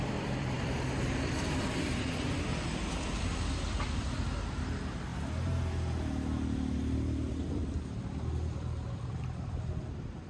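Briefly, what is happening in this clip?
Street traffic: a motor vehicle engine running close by with a steady low hum.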